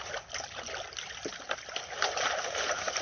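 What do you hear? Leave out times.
Water splashing and sloshing in repeated swells as dirt and gravel are washed in a gold pan to test it for gold.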